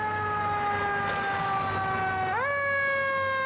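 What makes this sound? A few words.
siren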